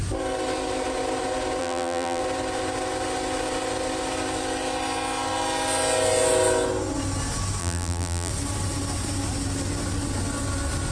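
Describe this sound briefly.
CSX ET44AH freight locomotive sounding its horn: a short blast.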